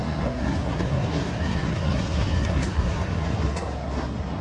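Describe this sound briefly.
GE ES44AC diesel locomotive running past slowly.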